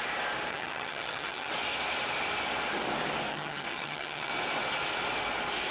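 Steady running noise of machinery, an even mechanical hum and hiss with no breaks.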